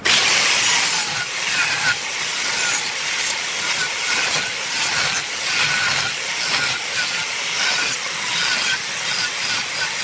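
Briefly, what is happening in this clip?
Electric angle grinder with a sanding disc running against the wooden rim of a turned vase: a steady whine with rough, hissing abrasion of wood.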